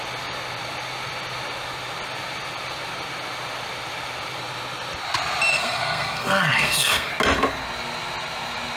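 Hot air rework gun blowing steadily while desoldering MOSFETs from a circuit board. About five seconds in there is a louder rush of air with handling clatter, then a single sharp knock.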